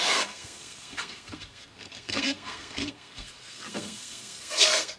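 Scattered brief rustles and light knocks from a gloved hand and sleeve handling a four-carburetor Keihin CVK bank on a tabletop, loudest near the start and again near the end.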